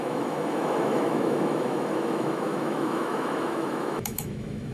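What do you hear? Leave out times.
Automatic car wash running, heard from inside the car's cabin.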